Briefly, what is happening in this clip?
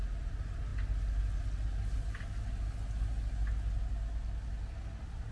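Cars and a van moving slowly on a snow-covered road: engines and tyres on snow, with a deep rumble throughout.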